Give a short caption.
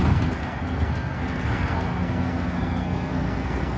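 Inside a moving Go-Ahead London single-deck bus (Metrobus WS121): its engine runs with a steady low hum and rumble, over a faint high whine.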